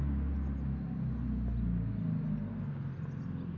Hautbellain, Ulflingen, Luxemburg - Hautbellain, paddock at main street
Aufgenommen an einem Sommerabend. Der Klang des Schnaubens, Atmens und Laufen eines Pferdes auf einer Pferdekoppel nahe der Hauptstraße. Im Hintergrund die abendlichen Kirchglocken und die Vorbeifahrt eines Busses.
Recorded on a summer evening. The sound of a horse breathing and running in a paddock close to the town's main street. In the background a church bell and a bus passing by.